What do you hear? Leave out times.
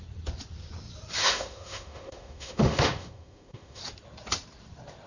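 Wooden boards handled on a wooden workbench.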